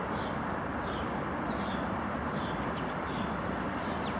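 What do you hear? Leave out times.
Steady hum of distant traffic.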